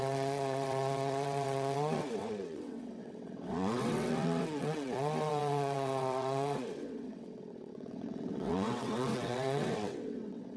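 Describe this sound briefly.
Two-stroke chainsaw with a 22-inch bar cutting rosewood branches.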